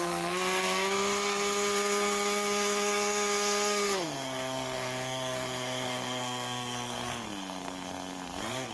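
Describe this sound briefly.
Small OS 15 FP two-stroke glow engine on a model airplane, swinging an 8×4 propeller, running on the ground.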